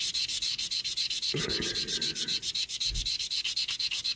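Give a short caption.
Rough side of a buffer stick rubbed in rapid, even back-and-forth strokes across a clear plastic window unit, abrading scratches out of the plastic.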